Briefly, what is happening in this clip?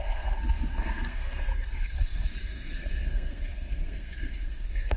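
Underwater ambience from a diving camera: a steady low rumble of moving water with gurgling and a faint steady whine.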